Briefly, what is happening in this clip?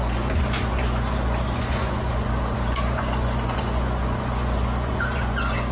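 A budgerigar making a few faint, short chirps and clicks, spread out with gaps, over a steady low hum.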